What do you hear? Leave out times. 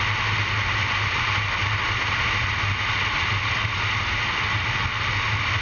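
Vehicle driving steadily at highway speed: an unbroken rush of road and wind noise over a low engine drone, with no change in speed or pitch.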